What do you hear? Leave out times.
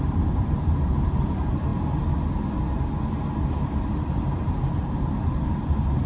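Car driving on a multi-lane road, heard from inside the cabin: a steady low rumble of road and engine noise.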